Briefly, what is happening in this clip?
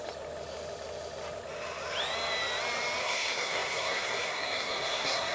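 Small electric drive motors and gearboxes of RC construction models whining as an RC wheel loader pushes an RC dump truck through soft dirt.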